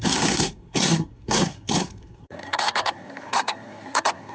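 Cordless drill driving the cooling unit's mounting screws into the refrigerator, in several short bursts. About halfway through come a string of sharp clicks over a steady low hum.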